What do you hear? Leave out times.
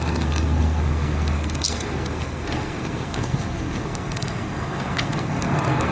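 Origami paper rustling and crinkling as hands crease and shape a folded unit close to the microphone, with scattered sharp paper clicks.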